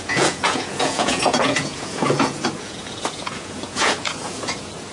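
Scattered light knocks, clinks and rubbing as a rubber V-belt is handled and threaded around a small engine's pulley under a welded steel frame, loudest about half a second in and again around four seconds.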